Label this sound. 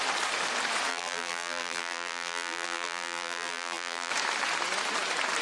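applause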